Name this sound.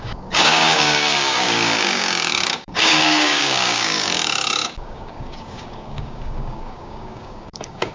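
power tool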